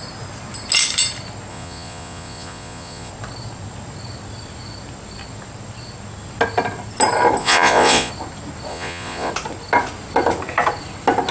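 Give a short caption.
Steel nuts and a washer clinking and rattling on a threaded rod as it is handled and slid through a power steering rack housing.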